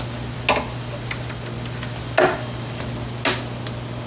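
Handling clicks and taps from a PTFE Bowden tube being pulled out of a 3D printer: three sharper clicks, the loudest about two and a half seconds in, among fainter ticks. A low steady hum sits underneath.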